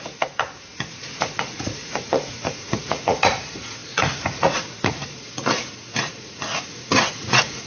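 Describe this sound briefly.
A spatula stirring and scraping eggs in a frying pan: irregular scrapes and taps against the pan, with the eggs sizzling more quietly underneath.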